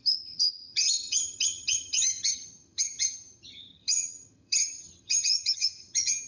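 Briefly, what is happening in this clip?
Pet lovebirds and a budgie chirping: a steady stream of short, shrill, high-pitched chirps in quick runs.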